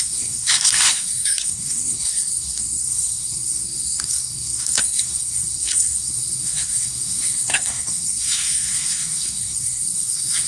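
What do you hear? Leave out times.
Rubber-tapping knife shaving a thin strip of bark from a rubber tree's tapping cut.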